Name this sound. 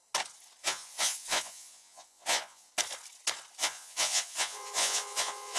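car impacts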